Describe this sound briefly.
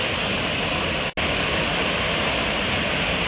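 Waterfall pouring over a rock ledge into a pool: a steady rush of falling water, cut off for an instant several times.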